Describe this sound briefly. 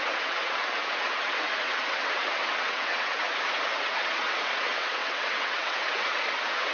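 A small rocky cascade of stream water pouring into a foaming pool: a steady, unbroken rush of white water.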